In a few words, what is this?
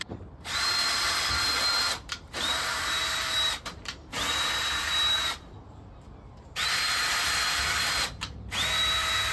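cordless drill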